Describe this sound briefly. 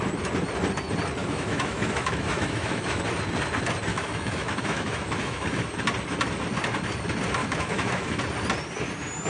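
Washing machine motor driving a Candy tumble dryer drum with a loud rattling clatter and a whine rising in pitch.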